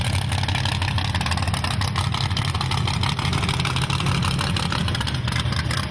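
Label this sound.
car engine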